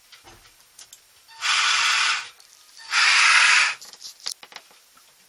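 An autopilot's electric linear actuator motor running in two short bursts, each just under a second long and about half a second apart, as the engaged autopilot drives the ram to hold its course.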